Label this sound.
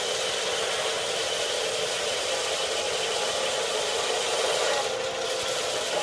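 belt sander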